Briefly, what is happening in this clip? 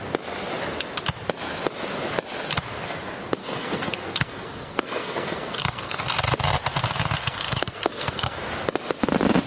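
Aerial fireworks display going off: a dense, unbroken run of rapid bangs and pops, many overlapping.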